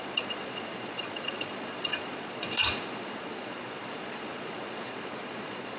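A few light clicks, then one louder clink about two and a half seconds in, with a brief glassy ring: a steel nail knocking against the inside of a glass test tube as it is put in.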